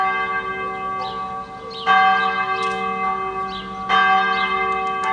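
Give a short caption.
Church bells pealing: several bells at different pitches struck over and over, their tones ringing on and overlapping.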